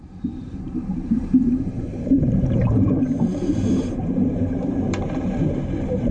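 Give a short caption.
Underwater sound picked up by a diver's camera: a steady low hum and rumble.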